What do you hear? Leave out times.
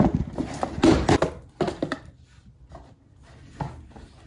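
Cardboard shipping box being opened and unpacked by hand: irregular rustling and tearing of cardboard and packaging, with sharp knocks as boxes are handled on the desk, coming in several bursts separated by short pauses.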